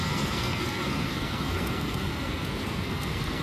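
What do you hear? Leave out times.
Storm wind gusting and heavy rain falling.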